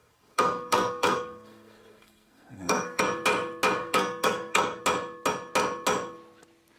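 Hammer tapping a hex (Allen) bit socket into the rust-packed Allen-head screws that hold a VW bus's front brake rotor to the hub, seating the bit fully so the screws can be broken loose. The metal-on-metal blows ring: three near the start, then a quick run of about a dozen, roughly three or four a second.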